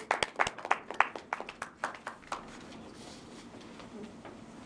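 Applause from a small audience, the claps thinning out and dying away about two and a half seconds in.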